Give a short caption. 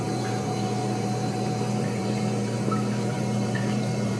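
Steady hiss and low hum, like a fan or other machine running in the room.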